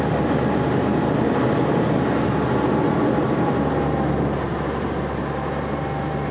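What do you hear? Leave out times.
Army duck (DUKW amphibious vehicle) engine running steadily as the boat cruises across the lake: a constant drone with a faint drifting whine over it.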